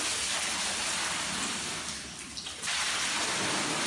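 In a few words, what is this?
water sloshing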